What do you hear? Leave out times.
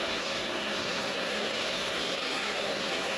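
Pressure washer running steadily, a motor hum under the hiss of its water jet spraying the deck to rinse off soap.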